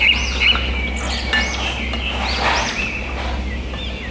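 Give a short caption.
Small birds chirping over and over in the background, with a few light clinks of a metal spoon against a glass bowl as chocolate sauce is stirred.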